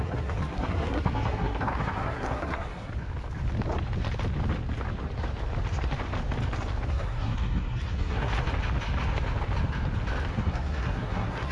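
Mountain bike descending a rough dirt trail: wind buffeting the camera microphone over a steady rumble of tyres on dirt, with frequent small knocks and rattles from the bike over bumps.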